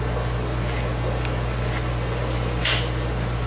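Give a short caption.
Corded electric hair clippers with a guard attachment buzzing steadily as they are pushed through hair on top of the head, with a scratchy rustle of the blades and guard in the hair.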